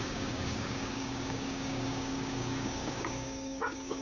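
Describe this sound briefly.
Steady background hum.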